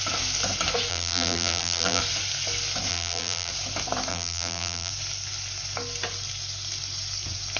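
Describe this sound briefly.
Sliced chicken balls, garlic and onions sizzling in hot oil in a stainless steel pot, with a wooden spatula scraping and knocking against the pot as they are stirred.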